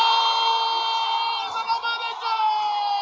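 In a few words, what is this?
commentator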